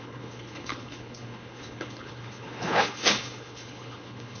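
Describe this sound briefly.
Close-up eating sounds.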